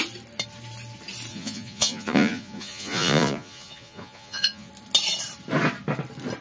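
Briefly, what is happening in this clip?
A steel spatula scraping and clinking against an iron kadai in repeated strokes as fried fish pieces are worked and lifted out, with faint metallic ringing between strokes.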